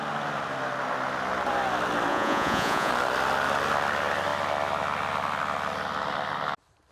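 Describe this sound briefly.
Backpack paramotor engine and propeller running hard as it pushes a skier along.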